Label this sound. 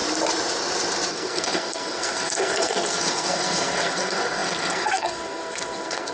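frying pan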